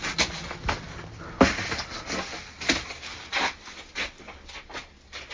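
Scattered, irregular soft knocks and scuffs, about a dozen over several seconds, over a faint low hum: footsteps and handling noise from a phone carried through a room.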